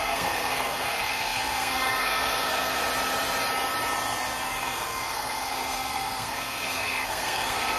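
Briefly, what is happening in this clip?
Handheld blow dryer running continuously, blowing air over wet acrylic paint to push it across the canvas. It holds a steady low hum under the rush of air, and its level swells and dips slightly as it is moved about.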